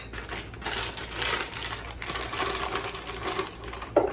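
Frozen dark cherries being poured from a plastic bag into a Vitamix blender's plastic jar, a dense clatter of many small hard clicks as the frozen fruit drops in, with a louder knock near the end.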